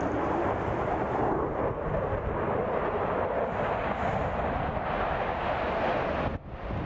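Loud, steady jet roar of the Thunderbirds' F-16 fighters in flight, dipping briefly near the end.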